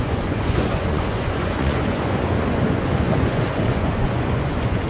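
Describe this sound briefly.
Sea surf washing in and out among large boulders on a rocky shore.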